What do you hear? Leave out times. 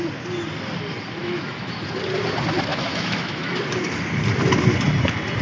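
Domestic pigeons cooing over and over, with water splashing and wings flapping as the birds bathe in a shallow tray.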